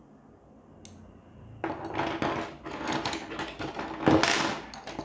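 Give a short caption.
Chrome-plated metal rings and arms of an orbital kinetic desk toy clinking and rattling as they are handled.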